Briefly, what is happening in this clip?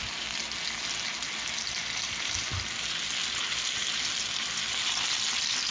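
Two whole flour-dredged brook trout sizzling in hot butter in a cast-iron skillet.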